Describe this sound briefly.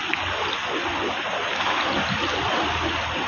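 Fast, muddy floodwater of a rain-swollen river rushing past in a steady roar of water.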